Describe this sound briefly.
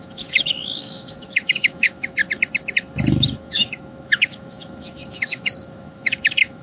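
Common linnets calling: many short chirps and twitters, some in quick runs, over a faint steady hum.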